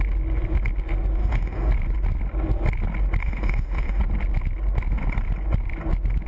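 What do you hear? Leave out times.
Wind rushing over the microphone of a camera riding on a mountain bike coasting downhill on rough pavement: a loud, steady rumble with tyre noise, broken by a few sharp clicks.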